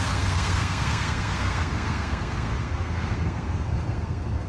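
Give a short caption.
Steady rumbling city-street background noise with no tune or voice, fading out slowly.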